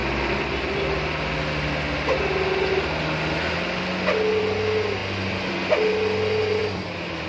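A Mitsubishi truck engine runs steadily, heard at the exhaust pipe. Three short held tones, each opening with a click, come about two and a half, four and a half and six seconds in. It gets a little quieter near the end.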